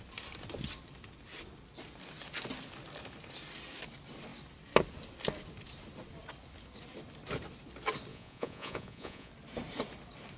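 Handling noises as a car's seat belt is pulled out and threaded around a high-back booster car seat: scattered clicks and knocks of plastic and webbing with soft rubbing between them, the sharpest click about five seconds in.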